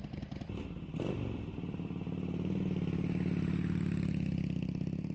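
A 2007 Harley-Davidson Sportster 1200 Custom's 1200cc V-twin running through Screamin' Eagle slip-on mufflers. It idles with a lumpy pulse, swells in loudness through the middle, then eases back, with a single sharp click about a second in.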